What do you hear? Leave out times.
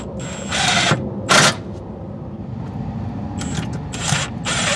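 Cordless impact wrench running down the transmission mount's fasteners: a string of short trigger blips.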